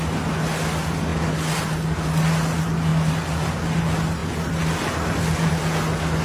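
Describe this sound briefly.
A small boat's motor running at a steady pitch, with water splashing against the hull in repeated swells and wind buffeting the microphone as the boat moves across choppy water.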